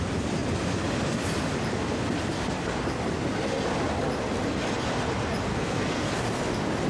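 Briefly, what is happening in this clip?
Norfolk Southern double-stack intermodal freight train of container-laden well cars passing at close range: a steady rumble and clatter of steel wheels on the rails.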